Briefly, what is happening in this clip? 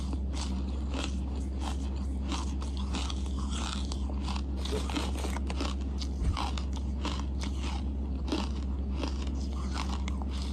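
Close-miked chewing of charcoal.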